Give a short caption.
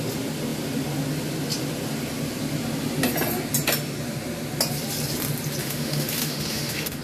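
Bay leaves and whole spices sizzling in hot oil in a steel kadai over a steady low hum.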